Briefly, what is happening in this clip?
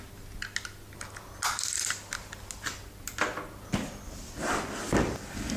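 A CPU cooler's retail box being handled and opened: scattered taps, clicks and knocks of the packaging with brief rustling.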